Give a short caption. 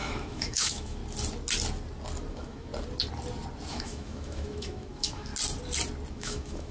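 Close-up eating sounds of crisp papad being bitten and chewed, a string of sharp crunches in small clusters with softer chewing between them.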